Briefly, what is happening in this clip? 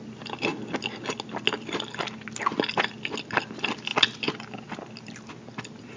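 Close-miked chewing of fresh mozzarella and tomato slices in balsamic dressing: wet mouth clicks and smacks in bunches, with quieter stretches between. A steady low hum sits underneath.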